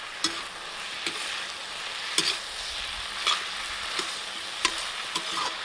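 Metal ladle scraping and knocking against a kadhai as capsicum, potato and peas are stirred, with a steady sizzle of the vegetables frying underneath. The scrapes come about once a second.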